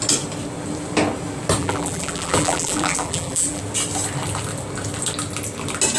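Blanched spinach being scooped out of hot water with a slotted steel spoon into a steel strainer: water dripping and splashing back into the pan, with scattered light clinks and knocks of metal on metal.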